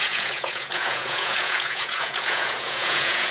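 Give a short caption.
Tap water pouring into a plastic basin of snails while hands swish and rub the snails about in the water, splashing.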